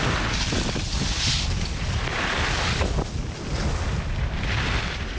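Wind rushing over the microphone while skiing downhill, with ski edges hissing and scraping across packed snow in swells that come every second or two as the skier turns.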